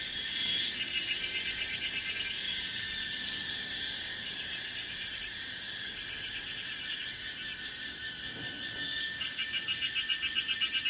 水上巷, 桃米里 Puli Township - Cicadas cry
Cicadas cry
Zoom H2n MS+XY
Nantou County, Puli Township, 水上巷, 10 June